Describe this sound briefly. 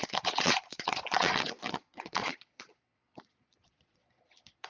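Crinkling and crackling of a trading card pack's foil wrapper as it is torn open and the cards are pulled out.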